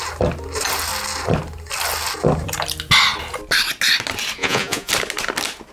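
Gulping from a plastic drink bottle, four swallows about a second apart, followed by the crinkling and tearing of a foil snack bag being opened.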